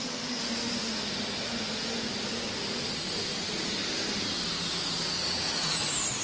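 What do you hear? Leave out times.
Case IH Magnum diesel super stock pulling tractor under full load.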